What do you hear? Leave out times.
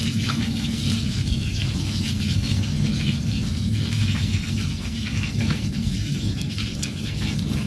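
A steady hiss over a low hum, with light clicks of chopsticks and dishes.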